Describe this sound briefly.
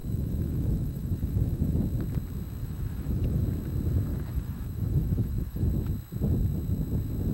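Wind buffeting a camcorder microphone, a low rumble that swells and drops in gusts throughout.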